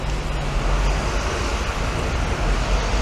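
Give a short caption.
City street traffic.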